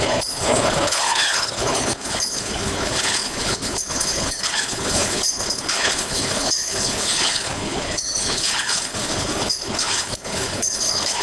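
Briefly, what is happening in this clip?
Workshop machinery running steadily, with frequent clicks and clinks of cast metal motorcycle clutch levers being handled.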